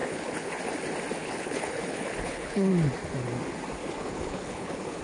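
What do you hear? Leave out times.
Water rushing steadily down a narrow concrete irrigation channel.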